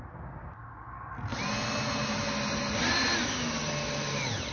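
Cordless battery drill running with its bit in a timber board. The motor whine starts about one and a half seconds in, climbs in pitch briefly near the middle, then holds steady and stops just before the end.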